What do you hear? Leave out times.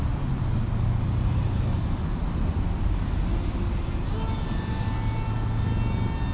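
Steady low rumble of distant road traffic.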